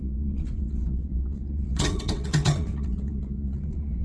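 A quick cluster of clicks and rattles about two seconds in, from a wand toy's stick knocking against wire cage bars as a cat bites and bats at it. A steady low hum runs underneath.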